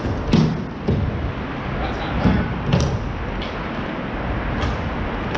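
Ball hockey play: a handful of sharp knocks from sticks striking the ball and the ball hitting the rink boards, over steady background noise, with players' voices in the distance.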